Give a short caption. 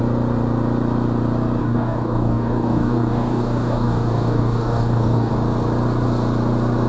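Arctic Cat ATV engine running steadily under part throttle while riding, with small rises and dips in pitch as the throttle changes.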